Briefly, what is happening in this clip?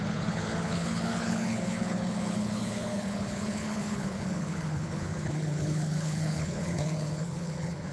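A pack of front-wheel-drive four-cylinder dirt-track race cars running together, many engines at once, steady and loud.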